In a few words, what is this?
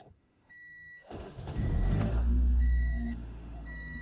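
car engine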